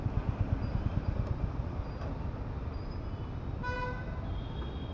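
Royal Enfield Classic 350's single-cylinder engine running under way, a steady low thudding, with a vehicle horn tooting once briefly about four seconds in.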